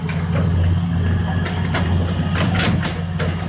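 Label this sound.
excavator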